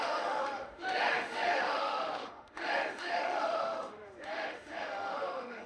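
A crowd of spectators shouting "oh" together in about five bursts of roughly a second each, cheering an MC's rap battle verse that has just ended.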